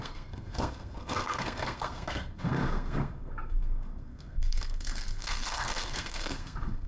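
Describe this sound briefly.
A cardboard trading-card box and its foil card packs being torn open and handled, in an irregular run of rips and crinkling rustles.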